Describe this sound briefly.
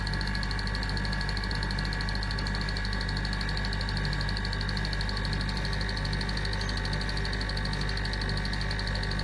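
Steady electrical hum of a running home-made linear accelerator's equipment, with a thin high whine above the low hum and no change in level.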